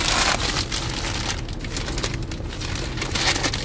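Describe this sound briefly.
Newspaper crackling and rustling in irregular handfuls as it is folded around a bundle of dried fish, with plastic bags rustling, over a steady low rumble.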